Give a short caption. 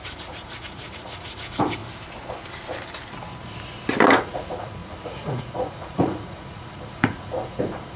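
Hands working small pieces of leather and a wooden-handled tool on a cutting mat: scattered soft taps and rubs.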